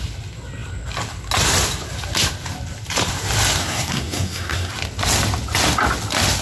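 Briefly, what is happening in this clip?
Thick weeds and grass being cleared by hand.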